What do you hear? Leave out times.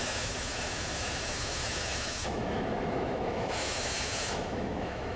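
Oxy-acetylene cutting torch hissing loudly and steadily as it cuts steel plate.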